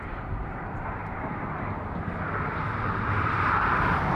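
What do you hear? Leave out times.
Road traffic passing on the four-lane Hoover Dam Bypass bridge.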